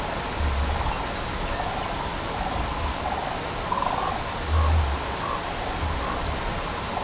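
Sandhill cranes giving repeated rolling, rattling calls, over a steady hiss and low wind rumble on the microphone.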